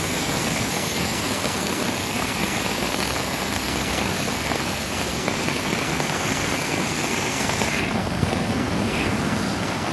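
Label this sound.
rain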